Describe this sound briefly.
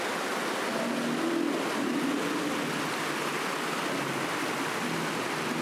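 Waterfall water pouring and splashing close by: a loud, steady rush.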